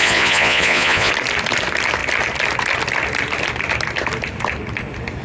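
Audience applause from the stands, dense clapping that thins out and dies away over about five seconds.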